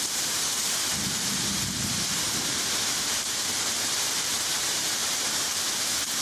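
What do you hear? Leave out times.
Steady rain with low rolls of thunder.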